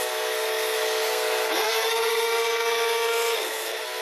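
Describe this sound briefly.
An engine running steadily.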